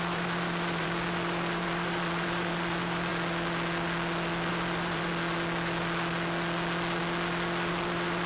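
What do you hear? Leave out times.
Motorcycle engine running at steady revs while riding, under a loud, even rushing noise.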